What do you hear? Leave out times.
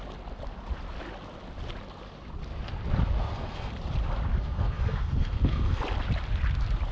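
Kayak paddle strokes splashing through seawater, with wind rumbling on the microphone.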